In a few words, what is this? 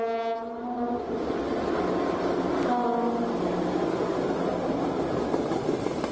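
train horn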